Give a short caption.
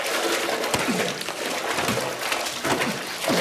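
A violent struggle: a man's strained, wordless cries and grunts over thrashing, scuffling noise.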